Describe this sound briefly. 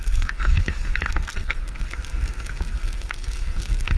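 Wind buffeting the microphone of a camera riding on a snowboarder carving down a groomed ski run, with the board scraping over the snow.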